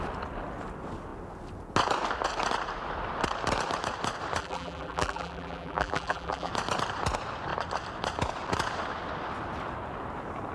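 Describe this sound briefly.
Gunfire.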